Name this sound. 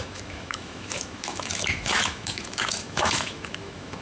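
slime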